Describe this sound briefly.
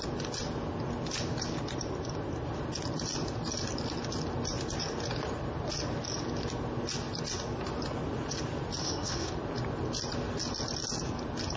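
Poker chips clicking against each other as a player handles his stacks at the table: a run of light, irregular clicks, some in quick clusters, over a steady low room hum.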